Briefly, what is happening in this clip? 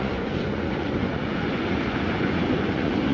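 A freight train of covered sliding-wall wagons passes close by at speed.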